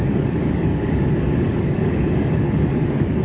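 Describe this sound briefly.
Steady cabin noise inside a Boeing 787-8 on descent toward landing, heard from a window seat beside its Rolls-Royce Trent 1000 engine. An even, loud rumble of engine and rushing air, with faint steady high tones.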